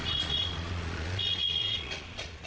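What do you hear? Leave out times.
Street traffic noise.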